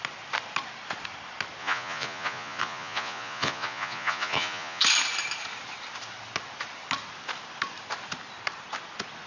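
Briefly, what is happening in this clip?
Soccer ball being juggled on the feet.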